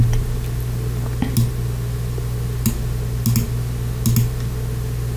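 Computer mouse clicking: about eight short, sharp clicks, spaced irregularly and some in quick pairs, over a faint steady low hum.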